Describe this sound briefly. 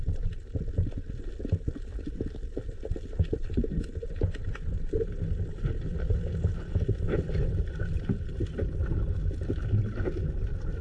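Water gurgling and sloshing right at the microphone, muffled and low-pitched, with scattered small clicks.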